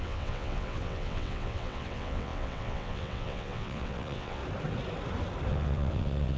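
Steady rumble of a car driving along a road, heard from inside the cabin, with a hiss of tyre and wind noise over a low drone.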